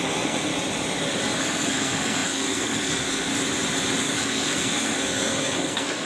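Small gas-fired drum coffee roaster running mid-roast: a steady whoosh of its blower and burner with a low, even hum.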